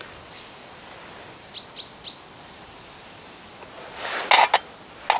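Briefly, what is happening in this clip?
Flint-and-steel fire lighting: a steel striker strikes a flint in sharp, separate clicks, a few at a time.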